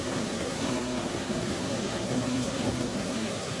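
Inflatable PVC boat hull sliding over snow-covered ice as it is pushed along, a steady hissing scrape.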